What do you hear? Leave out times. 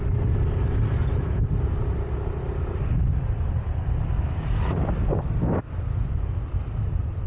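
Yamaha scooter riding along a street.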